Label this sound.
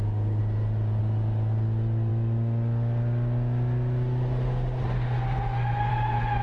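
race car engine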